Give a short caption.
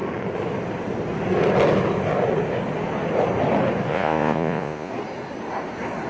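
Jet noise from a JF-17 Thunder fighter's single RD-93 turbofan during a low flying display.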